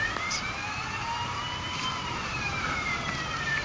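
Emergency vehicle siren in a slow wail: its tone rises for about two seconds, falls for about two, and starts rising again near the end. A small click sounds about half a second in.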